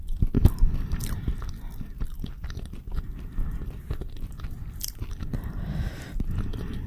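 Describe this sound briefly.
Close-miked chewing and biting of a carne asada burrito in a flour tortilla: wet mouth sounds with many small sharp clicks.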